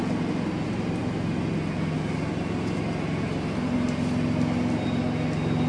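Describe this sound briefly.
Idling diesel truck engines.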